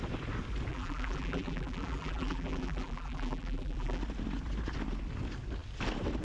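Wind buffeting the camera microphone over the rumble and clatter of a mountain bike riding a rough trail, with many small knocks and one sharper knock about five and a half seconds in.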